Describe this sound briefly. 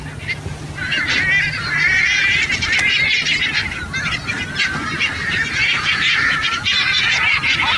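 A large flock of seabirds calling over the water.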